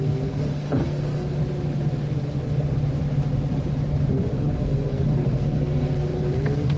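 Boat motor running with a steady low hum and a higher whine that slowly rises and falls in pitch. A sharp knock comes a little under a second in, and two small clicks near the end.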